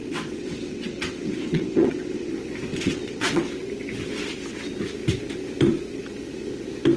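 Scattered short knocks and clicks of handling, with the loudest about three, five and a half and six and a half seconds in, over a steady low hum.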